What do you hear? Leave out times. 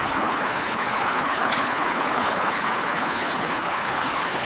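Steady rushing background noise, with a few sharp light clicks.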